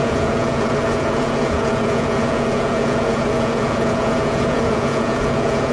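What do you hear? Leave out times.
Ceiling light-and-exhaust-fan combo unit running with a steady hum.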